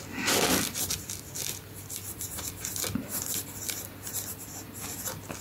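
Graphite pencil writing on a workbook page: faint, short scratching strokes, with one brief louder rustle about half a second in.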